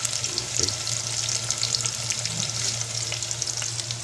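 Sliced onions and garlic sautéing in hot oil in an aluminium pot: a steady fine sizzle and crackle over a steady low hum, cutting out abruptly for a moment near the end.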